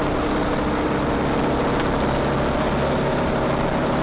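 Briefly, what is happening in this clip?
Dashcam audio of a moving vehicle.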